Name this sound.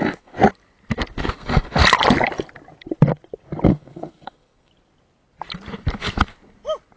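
water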